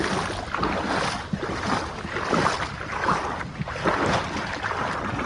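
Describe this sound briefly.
Water splashing and lapping.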